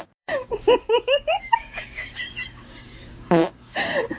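A quick, bouncing run of laughter about half a second in. It is set between two short, loud sounds whose pitch falls, one at the very start and one about three and a half seconds in.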